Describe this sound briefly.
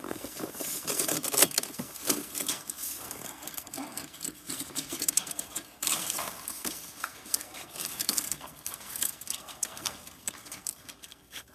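Water buckets and tank heaters being handled and set down in straw and snow: irregular knocks, scrapes and rustling.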